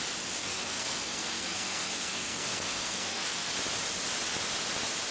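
Tenya Cut60C plasma cutter cutting through metal plate: a steady, loud hiss from the torch's arc and air stream, the air fed by the machine's built-in compressor.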